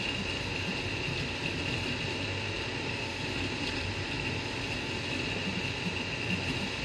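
FDM 3D printer running mid-print: a steady fan whir with a constant high whine, over a low, shifting mechanical buzz from the moving print head.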